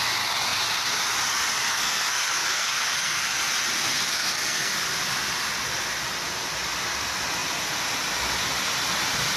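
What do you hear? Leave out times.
Prewar Lionel 1668 2-6-2 toy train locomotive running with its string of tinplate passenger cars.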